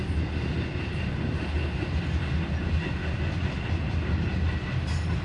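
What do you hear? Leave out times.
Intermodal freight train's double-stack container cars and trailer flatcars rolling past, steady rumble of steel wheels on the rails with scattered clicks.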